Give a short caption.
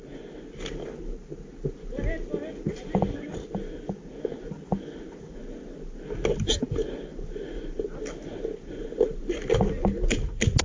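Airsoft guns firing in scattered single sharp cracks across the field, over a steady low rumble of wind and movement at the microphone.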